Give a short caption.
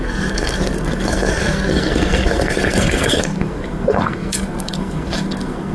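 Close-miked eating sounds.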